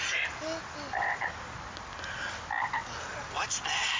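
Frogs croaking: a few short, separate croaks, roughly a second apart.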